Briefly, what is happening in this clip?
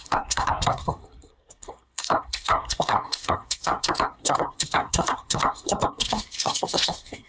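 Heavy stone roller knocking and grinding on a granite grinding slab (ammi kal), crushing ginger and garlic.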